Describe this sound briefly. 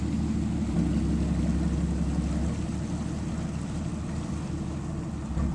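Marlow Prowler 375's inboard engines running at slow manoeuvring speed, a low steady rumble that grows louder as the boat draws near and passes.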